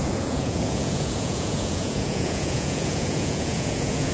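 Steady rushing of flowing river water, an even noise without breaks.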